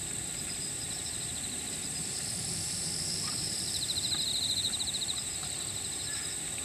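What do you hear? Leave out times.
Insects calling in grassland: a steady high-pitched drone.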